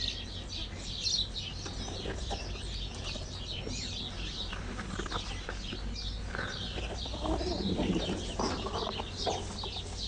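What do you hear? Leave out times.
Budgerigars chattering and warbling: a steady stream of short, high chirps, with a few lower, louder sounds mixed in.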